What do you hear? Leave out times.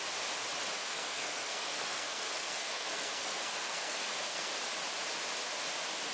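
Small waterfall plunging into a rock pool: a steady, unbroken rush of falling water, bright and hissy with little low rumble.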